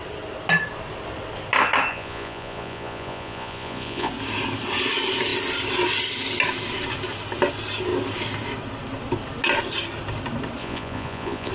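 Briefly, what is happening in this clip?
A wooden spoon stirring and scraping a mixture frying in an aluminium pot, with a light sizzle and several sharp knocks of the spoon against the pot.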